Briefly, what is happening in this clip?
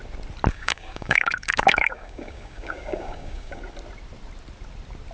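Muffled underwater ambience heard through a submerged camera.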